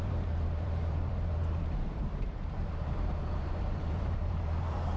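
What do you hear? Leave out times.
Freshly rebuilt 2009 Honda Civic Si's 2.0-litre four-cylinder engine running steadily on a light cruise, heard from inside the cabin as a steady low hum with tyre and road noise over it.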